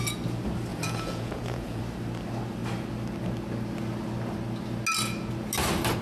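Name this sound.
cutlery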